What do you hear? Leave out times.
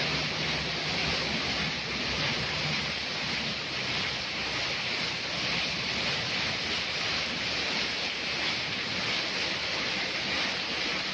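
Heavy rain falling steadily, with water pouring off a roof edge and splashing on a flooded road.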